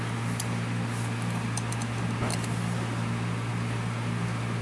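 A steady low hum fills the background, with a few faint metallic clicks as a small key turns the screws that fasten the mount's puck in place.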